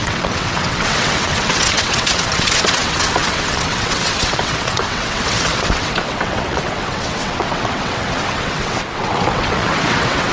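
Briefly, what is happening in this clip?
Steady tropical rain falling, with a few sharp snaps and cracks over it.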